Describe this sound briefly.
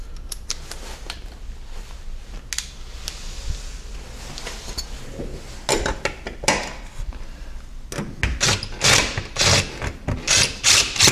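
Hand tools working at the strike plate on a wooden door jamb. Scattered light clicks and taps.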